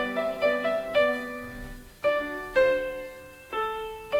refrath, waldorfschule, aula, vorspiel - refrath, waldorfschule, aula, vorspiel 04
alljährliches klavier vorspiel der Klavierschüler in der schulaula.hier: die weihnachtslieder auswahl
soundmap nrw - weihnachts special - der ganz normale wahnsinn
social ambiences/ listen to the people - in & outdoor nearfield recordings